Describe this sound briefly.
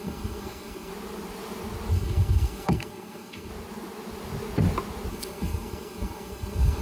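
Honey bees buzzing in a steady hum around an opened hive, with a few sharp knocks as wooden hive frames and boxes are handled.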